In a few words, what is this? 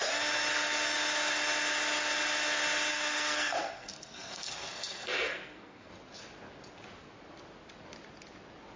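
cordless drill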